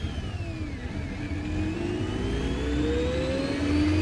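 Mercedes M271 supercharged 1.8-litre four-cylinder engine of a 2003 C180 Kompressor under acceleration, with a high whine that follows the revs. The revs fall over about the first second, as in a gear change, then climb steadily.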